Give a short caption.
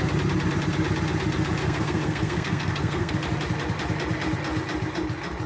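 Changchai L32 single-cylinder diesel engine driving a 15 kW generator, running with an even firing beat.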